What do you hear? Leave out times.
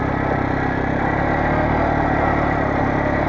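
Kymco MXU 400 ATV's single-cylinder engine running as the quad is ridden.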